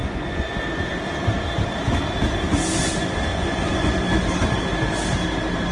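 Freightliner Class 66 diesel-electric locomotive passing close by, its EMD two-stroke V12 running with a steady low rumble and a thin, steady high whine over it. Two short hisses come through, one about halfway and one about five seconds in.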